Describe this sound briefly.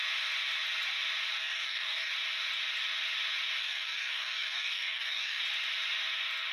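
Model Ce 6/8 Crocodile electric locomotive running along the track: a steady whirring motor and rolling wheels on the rails.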